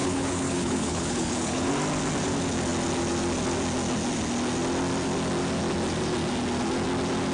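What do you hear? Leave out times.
Turbocharged 20B three-rotor rotary engine in a Mazda RX-2 running loudly at a steady idle after a dyno pull, its pitch wavering slightly.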